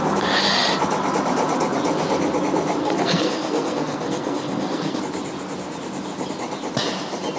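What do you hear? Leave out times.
Graphite pencil shading on squared paper: a faint, continuous scratching rub of pencil lead on the page.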